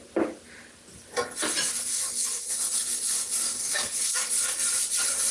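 Metal cake pans being handled and greased: a few light knocks of a pan, and soft rubbing of fingers spreading shortening over the inside of a pan.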